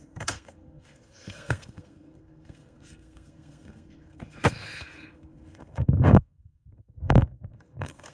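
Plastic fashion dolls being handled and moved on a wooden tabletop: scattered light taps and clicks, a brief rustle about four and a half seconds in, and two heavy thumps near the end.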